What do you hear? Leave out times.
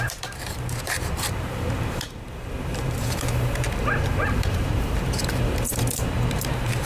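Thin PET plastic from a cut-down water jug crinkling and clicking as it is handled, with irregular sharp crackles while a phone is fitted inside it. A steady low rumble runs underneath.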